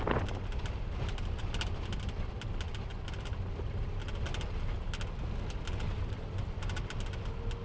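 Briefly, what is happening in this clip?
Inside a van's cabin on a rough, stony dirt road: a steady low rumble of engine and tyres, with frequent knocks and rattles as the body jolts over the stones.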